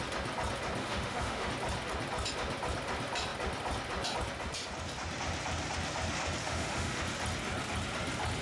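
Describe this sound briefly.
Log bandsaw mill's machinery running steadily with a low, rhythmic pulse.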